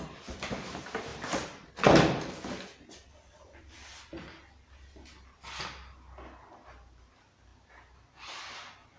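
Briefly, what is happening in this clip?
Cardboard box being opened and unpacked: flaps and packing rustle and scrape, with about five loud knocks and thumps of cardboard and contents being handled on a wooden bench.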